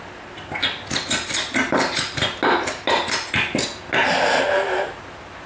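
Plastic squeeze bottle of Elmer's glow-in-the-dark glue being squeezed out to the last drop: a run of sharp clicks and sputters, then a steady hiss for about a second near the end.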